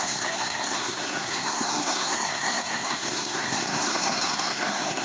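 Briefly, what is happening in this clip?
Traxxas short-course RC truck spinning doughnuts on gravel: its motor running hard with a high whine over the hiss and crunch of tyres spraying loose gravel.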